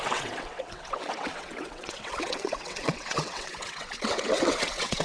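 Water splashing and sloshing as a small hooked trout thrashes at the surface, with many quick, irregular splashes.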